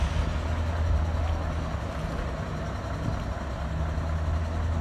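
Motor vehicle engine running with a steady low hum, over the noise of road traffic.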